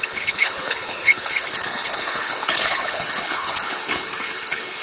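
Skis scraping over packed snow while being towed up a surface drag lift, a steady rough hiss with many small clicks and a louder scrape about three seconds in.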